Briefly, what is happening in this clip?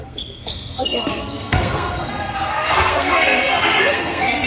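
A basketball thudding on a hardwood gym floor a few times, with many overlapping voices of players and spectators in a large gym.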